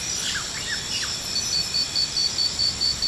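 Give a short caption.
Insects trilling: several overlapping high, rapidly pulsing calls that come and go in long trains.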